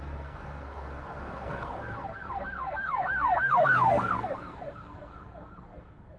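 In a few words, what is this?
siren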